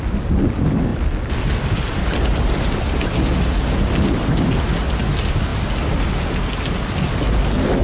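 Heavy rain pouring steadily, with low rolls of thunder rising and falling under it. The hiss turns brighter about one and a half seconds in, and the whole sound cuts off abruptly near the end.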